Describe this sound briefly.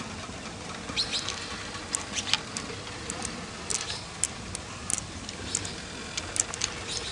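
Light, irregular clicks and wet ticking as fingers work pearls out of an opened freshwater mussel's flesh, the pearls clicking against the shell and against each other in a palm.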